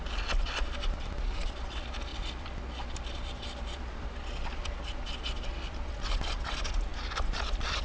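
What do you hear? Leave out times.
Craft knife whittling a wooden blank: irregular short cutting and scraping strokes as chips and shavings come off the wood, over a steady low hum.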